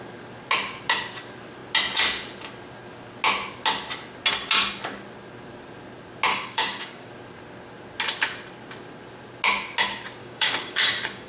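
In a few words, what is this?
torque wrench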